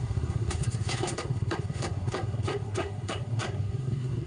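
A knife chopping on a cutting board: a quick, even run of about a dozen sharp knocks, about three a second, starting about a second in, with one more near the end. A steady low engine-like hum runs underneath.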